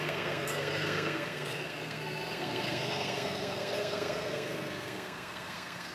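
A steady mechanical hum from a running motor, easing a little near the end.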